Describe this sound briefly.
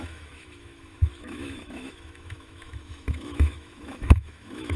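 Two-stroke KTM 85 SX dirt bike engine with a big bore kit, revving up and down in pitch as it rides a rough grassy trail.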